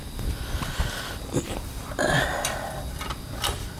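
Footsteps on a concrete shop floor with a few sharp clicks, and a short rushing noise a little past the middle.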